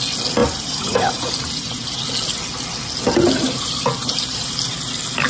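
Kitchen faucet running cold water steadily over cooked pasta and vegetables in a stainless steel colander, rinsing them to stop the cooking. A wooden spoon stirring in the colander gives a few short knocks.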